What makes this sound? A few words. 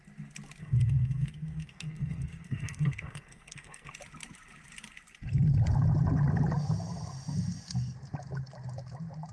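scuba regulator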